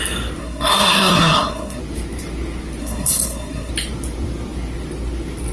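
A woman's short breathy sigh, voiced at a low steady pitch, about half a second in, then low room tone with a few faint clicks.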